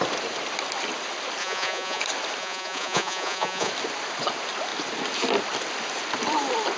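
Steady rush of river water around a raft of canoes held side by side, with scattered knocks of paddles and hulls against one another, the loudest about two and a half and five seconds in.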